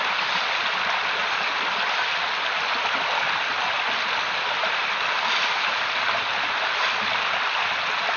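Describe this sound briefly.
Small rocky woodland stream running full over stones: a steady, unbroken rush of water.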